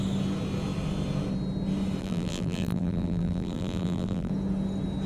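Electric train running, heard from on board: steady running rumble and track noise under a constant low hum, with a few light clicks near the middle.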